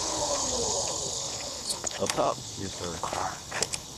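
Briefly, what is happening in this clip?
Zip line trolley whining along the steel cable.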